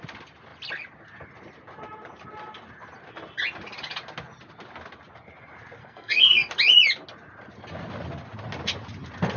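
Budgerigars calling: scattered short chirps, with two loud, sharp calls in quick succession about two-thirds of the way through.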